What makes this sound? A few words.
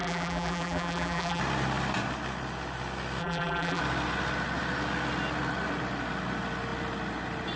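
tractor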